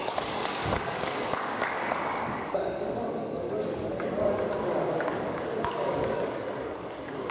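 Sharp, scattered clicks of a table tennis ball striking bats and the table, with voices in the background.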